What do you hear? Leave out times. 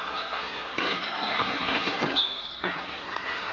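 Indoor ball hockey play: indistinct shouting and talk from players and onlookers.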